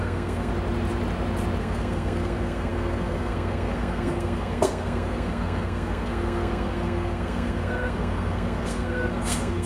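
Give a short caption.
Bilevel commuter train standing at a station platform with its equipment running: a steady low hum at a constant pitch.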